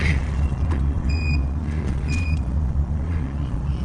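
Self-balancing hoverboard giving two short high beeps about a second apart as a rider steps onto it, with a low steady hum underneath.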